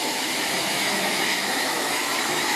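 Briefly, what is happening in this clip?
Deerma DX115C corded stick vacuum running steadily with its narrow corner nozzle on, a continuous hiss of suction whose tone shifts slightly as the nozzle is worked along the floor edge.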